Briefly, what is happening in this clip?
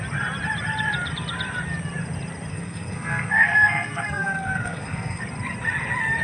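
Domestic fowl calling.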